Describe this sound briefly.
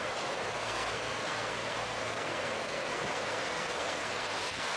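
Sea waves breaking on rocks.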